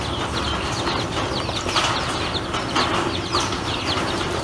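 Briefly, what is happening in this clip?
A brood of ducklings peeping busily while they feed, a dense chatter of many high calls.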